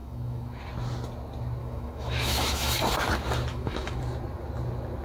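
A stiff picture-book page being turned: a paper swish that builds and peaks with a crackle about three seconds in, then fades. Under it a low hum pulses about one and a half times a second.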